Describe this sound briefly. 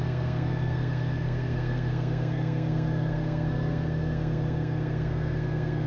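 Rotax 915 iS turbocharged four-cylinder engine of a Niki Kallithea gyrocopter running steadily at cruise power, heard from inside the open cockpit.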